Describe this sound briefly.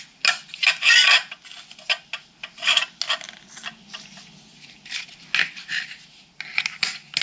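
Hands working on a car's window control switch panel: irregular sharp clicks and taps with short scraping and rustling bursts.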